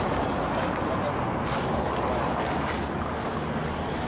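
Street traffic: a steady rumble of passing cars, with faint voices.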